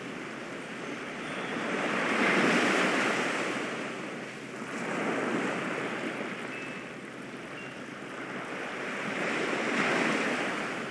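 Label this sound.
ocean waves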